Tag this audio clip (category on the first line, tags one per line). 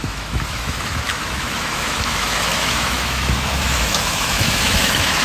Sound effects > Vehicles
automobile
outside
car
vehicle